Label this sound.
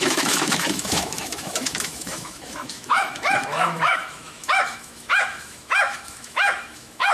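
dog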